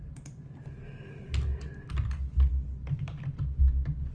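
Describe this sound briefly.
Typing on a computer keyboard: scattered key clicks while a file name is entered, over a faint steady low hum.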